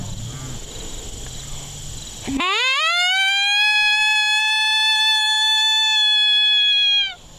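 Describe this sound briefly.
A coyote howl sounded on a predator call.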